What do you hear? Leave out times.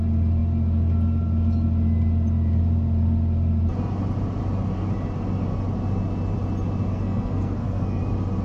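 John Deere tractor engine running steadily while the boom sprayer works.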